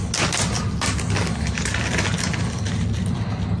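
Small plastic zip-lock bags crinkling and clicking as they are handled and opened, with a few sharp crackles in the first second, then softer rustling. A low steady hum runs underneath.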